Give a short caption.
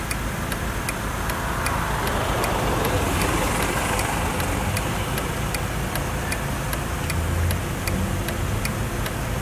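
Car engine idling, heard from inside the cabin, with a light regular ticking.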